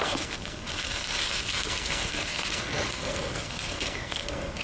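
Cardboard packing insert being slid out of a small box, then bubble wrap crinkling and rustling as a ceramic infrared heat emitter bulb is unwrapped.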